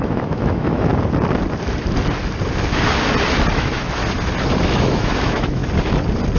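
Loud, steady wind buffeting on a camera microphone carried on a moving off-road motorcycle, growing hissier about two and a half seconds in.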